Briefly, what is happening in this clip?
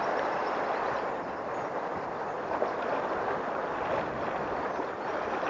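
A shallow, stony river rushing over a riffle: a steady wash of running water.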